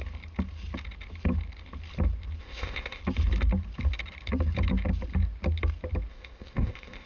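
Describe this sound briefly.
Footsteps and rustling through dry grass and brush, with a low rumble from wind and handling on a body-worn camera's microphone.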